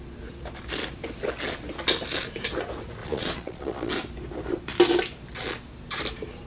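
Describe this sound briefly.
A wine taster slurping a mouthful of red wine, sucking air through it in a run of short wet slurps.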